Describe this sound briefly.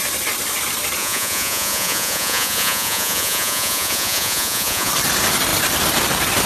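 CNC plasma cutter torch cutting 16-gauge hot-rolled sheet steel with a 45 amp tip, a loud steady hiss of arc and air.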